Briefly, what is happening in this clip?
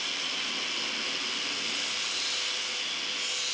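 A handheld high-speed rotary tool with a small cutting wheel whines as it cuts into the rusted sheet steel of the door's hinge mount.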